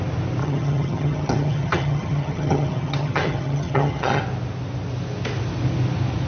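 Scattered knocks and clinks of bakery tools or dishes over a steady low machine hum, the loudest two knocks about three and four seconds in.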